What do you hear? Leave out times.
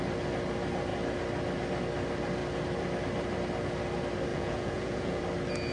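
Epilog laser engraver running while its head engraves across a knife blade: a steady machine hum with several constant tones and no change in level.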